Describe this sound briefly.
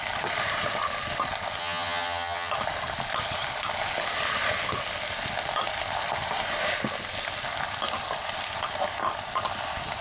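Mutton sizzling in an aluminium pressure cooker, with a metal spoon stirring and scraping against the pot.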